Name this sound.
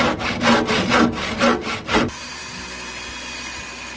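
hand saw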